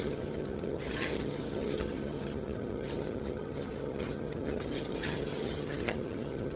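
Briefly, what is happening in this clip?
Pages of a paper workbook being turned and rustling.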